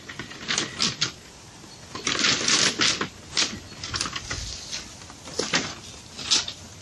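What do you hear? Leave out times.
Wooden slats of a folded yurt lattice wall clattering against each other as it is gathered up and lifted in one armful.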